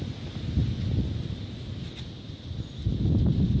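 Strong gusty wind buffeting the microphone: an uneven low rumble that rises and falls, growing louder about three seconds in.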